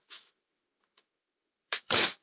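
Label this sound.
dart blaster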